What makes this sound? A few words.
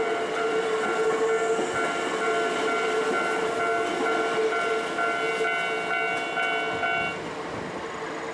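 level crossing bell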